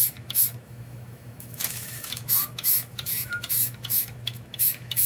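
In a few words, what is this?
spray can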